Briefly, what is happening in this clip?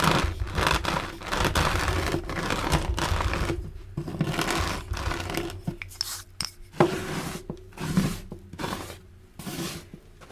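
Rolling pin crushing and grinding chunks of dyed gym chalk into powder: a dense, crunchy crackle and scrape.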